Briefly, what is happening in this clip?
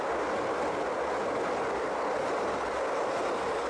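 Keio Line commuter electric train passing through a station at speed without stopping.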